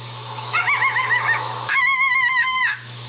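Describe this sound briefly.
Coyote howls and yips played through a TV speaker.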